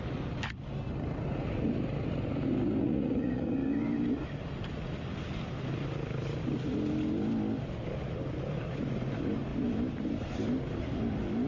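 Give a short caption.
Enduro motorcycle engine running hard while ridden, its pitch rising and falling as the throttle opens and closes.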